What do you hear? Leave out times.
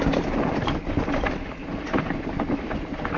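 Mountain bike descending a rough dirt trail: a continuous rushing rumble of tyres on dirt, with frequent rattles and knocks from the bike over bumps.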